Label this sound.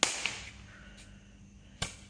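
firework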